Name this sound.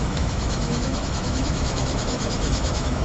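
pastel drawing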